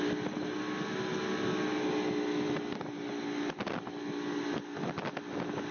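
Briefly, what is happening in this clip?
Motorboat engine running at speed with the wake rushing past and wind on the microphone.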